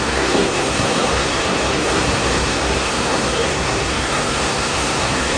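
Hair dryer running steadily with an even rushing hiss.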